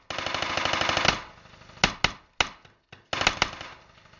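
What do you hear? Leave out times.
Live small-arms fire at close range.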